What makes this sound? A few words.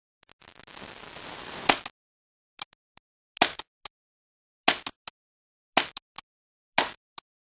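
paintball pistol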